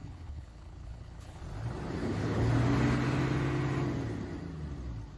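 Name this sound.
diesel engine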